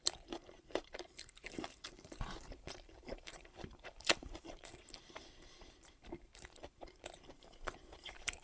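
Close-miked mouth chewing of a pepperoncini and pizza: an irregular run of small wet clicks and crunches.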